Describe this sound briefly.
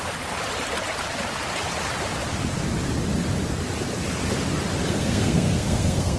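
Ocean waves washing on a shore.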